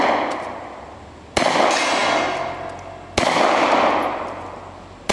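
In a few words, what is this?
gunshots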